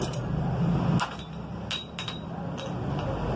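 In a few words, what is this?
metal parts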